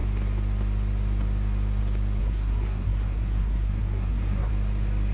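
Steady low hum with faint hiss, unchanging throughout: the background noise of the voice recording, with no other sound.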